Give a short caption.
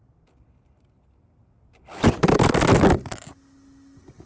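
Electric Tamiya TA02 radio-controlled car on asphalt.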